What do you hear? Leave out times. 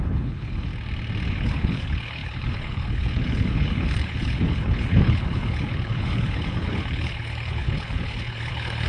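Mahindra 475 DI diesel tractor engine running steadily while pulling a tined cultivator through dry stubble in ploughing.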